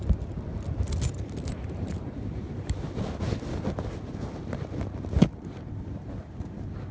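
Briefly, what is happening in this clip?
Muffled handling noise over a steady low wind rumble.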